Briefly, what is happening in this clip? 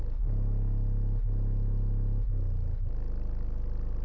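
Car-audio system of eight Otis Designs 15-inch subwoofers on four SounDigital 8K amplifiers playing a bass-heavy demo track loudly, heard from inside the van's cabin.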